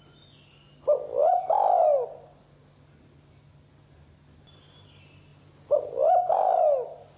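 Spotted dove cooing twice, about five seconds apart. Each call is a three-part phrase: a short clipped note, a quick rising-and-falling coo, then a longer coo that drops away at the end.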